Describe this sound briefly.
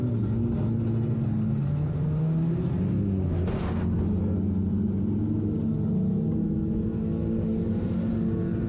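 Banger racing car's engine heard from inside the stripped cab, revving up and down as the car is driven hard, with a few sharp bangs of contact.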